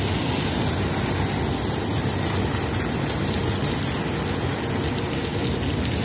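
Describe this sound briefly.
Garden hose spraying water onto soil and the concrete wall of a planter: a steady splashing hiss.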